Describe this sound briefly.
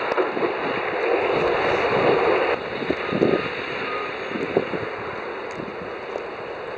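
Road traffic in a snowstorm: tyres hissing through wet slush, a steady wash of noise.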